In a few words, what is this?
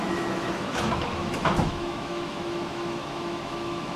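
tram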